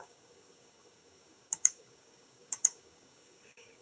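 Two quick double clicks about a second apart, in near silence.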